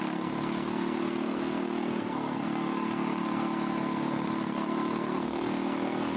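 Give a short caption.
Briggs & Stratton Animal single-cylinder engine of a quarter midget race car, heard from on board.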